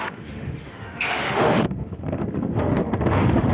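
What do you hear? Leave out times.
Strong wind buffeting the phone's microphone.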